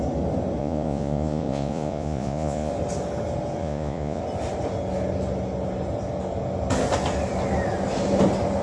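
Cabin of a Kawasaki C151 MRT train running slowly into the station with a steady hum. About six and a half seconds in, the saloon doors open with a sudden hiss and clatter.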